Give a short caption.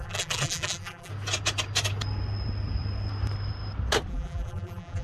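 Small metal parts and tools clinking and rattling as they are handled, in a few short clusters, over a steady low hum.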